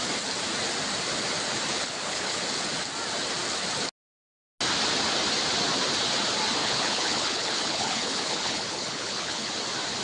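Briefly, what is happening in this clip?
Heavy rain falling steadily in a dense, even hiss.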